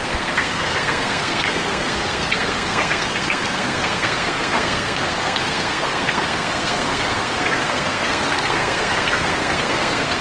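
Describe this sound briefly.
Light rain as a thunderstorm approaches: a faint, even hiss with scattered drop ticks.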